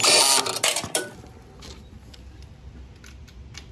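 Cordless impact driver running in one short burst of about half a second, driving in a bolt on a lawn mower's air filter box, followed by a couple of sharp clicks.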